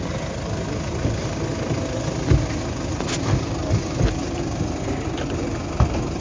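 Toyota Land Cruiser Prado SUV engine idling with a steady low rumble, with a few dull thumps and a sharp click.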